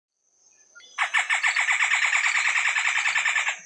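Red-bellied woodpecker giving a fast, even run of about ten sharp notes a second, lasting about two and a half seconds and starting a second in.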